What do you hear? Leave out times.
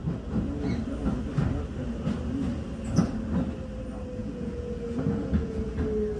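Docklands Light Railway train running, heard from inside the car.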